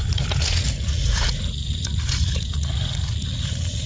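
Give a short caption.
Wood fire crackling, with scattered sharp pops over a steady low rumble, while embers and ash are scraped aside and a whole buried fish is dragged out of the ground oven.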